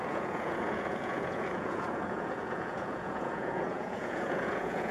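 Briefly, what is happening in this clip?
Oxy-fuel brazing torch burning with a steady hiss while heating a joint on galvanized steel wire.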